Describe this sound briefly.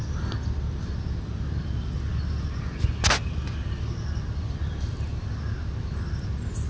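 Outdoor forest ambience: birds calling at intervals, including crows cawing, over a steady low rumble.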